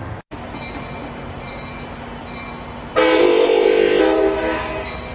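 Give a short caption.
Amtrak California bilevel passenger train rolling past, its wheel-on-rail noise swelling to a peak and fading away with rail clicks. After a break, an approaching Amtrak locomotive sounds a short horn blast.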